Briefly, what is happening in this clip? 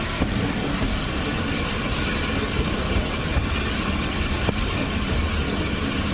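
Steam train hauled by an Austerity 0-6-0 saddle tank locomotive, moving slowly: a steady rumble of wheels on rail with a constant high-pitched whine held over it.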